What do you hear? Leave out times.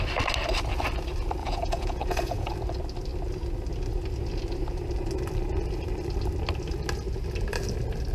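Wood fire burning in a homemade flue-pipe camp stove, with a steady low hum and light crackling.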